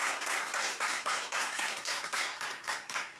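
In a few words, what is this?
applause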